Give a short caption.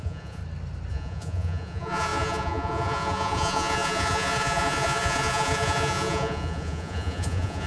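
A diesel-hauled train passes a grade crossing.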